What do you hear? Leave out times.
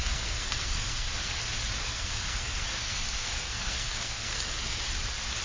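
Steady rain and wind noise picked up while riding a motorcycle in the wet: an even hiss over a low rumble, with a few faint drop ticks.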